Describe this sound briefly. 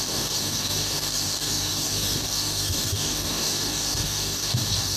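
Steady hiss and electrical hum from a pulpit microphone's sound system, with scattered small knocks and rustles picked up by the microphone.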